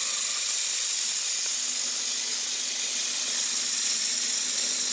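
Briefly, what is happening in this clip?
Giddings & Lewis PT1800 CNC horizontal boring mill cutting a metal block with a spindle-mounted tool.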